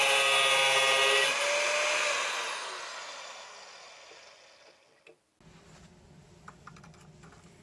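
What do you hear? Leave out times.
A grinder with a cutting disc runs loudly on the steel spanner.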